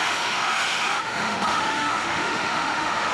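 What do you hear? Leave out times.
A Honda Civic's VTEC four-cylinder and a Holden Commodore's V8 launching side by side off a drag strip start line.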